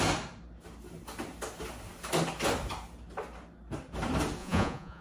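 A few sharp knocks and clunks of things being handled in a kitchen, the loudest just after the start and more near the middle and near the end, like a cupboard or fridge door and items being set down.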